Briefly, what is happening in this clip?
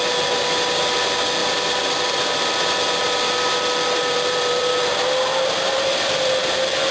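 Pond vacuum cleaner running steadily, sucking the air out of a koi dome through its evacuation pipe so that pond water rises to fill the dome.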